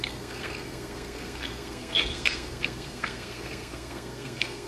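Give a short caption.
A person chewing spicy chicken nuggets, with scattered small mouth clicks over a faint steady hum.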